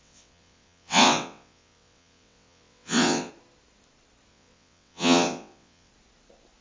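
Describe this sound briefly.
Small white puppy coughing.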